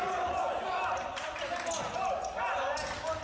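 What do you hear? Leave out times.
Futsal ball being kicked and bouncing on a wooden sports-hall floor, sharp knocks echoing in the hall, under continual shouting and calling voices.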